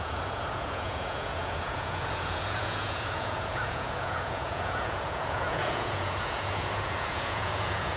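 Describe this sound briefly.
Great horned owl hooting.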